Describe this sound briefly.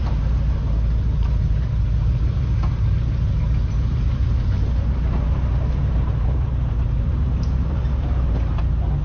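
Off-road wrecker's engine running steadily as it drives slowly along a dirt trail towing a 4x4 buggy on its boom, with scattered small clicks and knocks.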